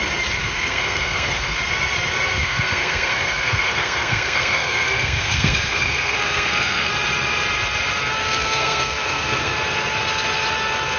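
LEGO L motor, wired straight to a 3-cell LiPo battery, raising a LEGO Technic crane boom through its gearing: a steady whine with several tones that drift slowly in pitch. There is a brief low knock right at the start.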